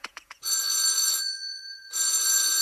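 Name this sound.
doorbell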